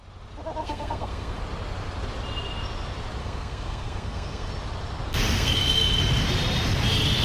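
City road traffic heard from a motorcycle stopped in a jam: a steady low rumble of idling engines. About five seconds in it turns abruptly louder and noisier, with a few brief high tones.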